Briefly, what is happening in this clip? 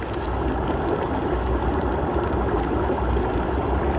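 Water trickling and running, with a few short bird chirps now and then.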